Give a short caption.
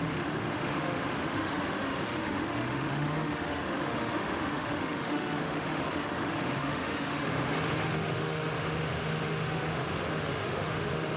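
Heavy diesel engines of a Cat 6015B hydraulic excavator and a haul truck running steadily.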